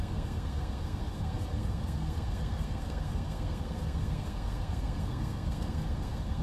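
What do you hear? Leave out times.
A screw being driven into a small drone frame's top plate by hand.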